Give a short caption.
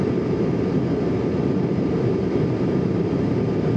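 Steady in-flight cabin noise of a Bombardier CRJ700NG airliner in descent: a loud, even rush of airflow and turbofan engine noise. Faint steady high tones run through it.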